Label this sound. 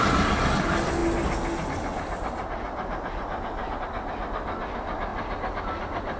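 steam locomotive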